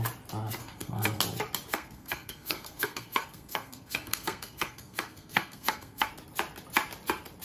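Playing cards being dealt one at a time onto a hard tabletop, a quick, even run of sharp snaps about three a second as the hands are laid out.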